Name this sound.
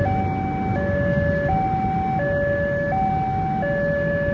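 crossing alarm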